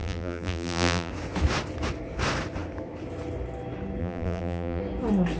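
Brief rustling of a gift-wrapped box being picked up and handled, twice, about a second and two seconds in.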